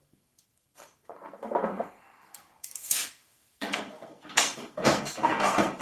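Ratchet wrench clicking in short runs as bolts on the braces to the tractor's steering tower are snugged up, with metallic clinks of tool on steel. It starts about half a second in, with one sharp clink near the middle before a steady run of clicks in the second half.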